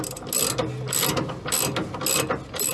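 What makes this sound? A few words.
ratchet wrench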